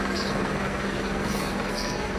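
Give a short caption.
Steady low mechanical hum, like an engine or machine idling, over a constant background noise, with a few short, faint high chirps.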